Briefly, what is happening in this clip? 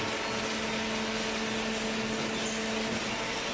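Horizontal hydraulic waste-paper baler running.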